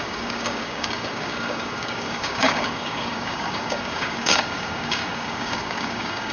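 Handling noise from a model aircraft being picked up and moved about: two sharp knocks about two seconds apart, the second the louder, over a faint steady hum.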